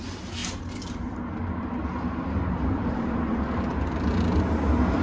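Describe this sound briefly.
Low rumble of a motor vehicle's engine in the background, swelling steadily louder.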